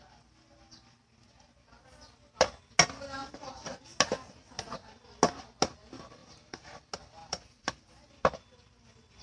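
Spatula clacking and scraping against a nonstick frying pan while stirring minced garlic in butter: about a dozen sharp, irregular knocks roughly half a second apart, starting a couple of seconds in.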